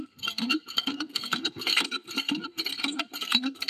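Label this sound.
pouring water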